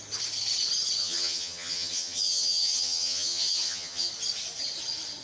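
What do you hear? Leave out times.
Tropical forest ambience.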